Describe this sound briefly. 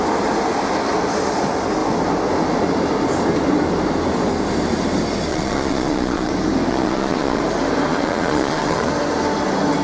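Class 158 diesel multiple unit running in past at close range: a steady diesel engine drone with wheel and rail noise as it slows to a stop at the platform.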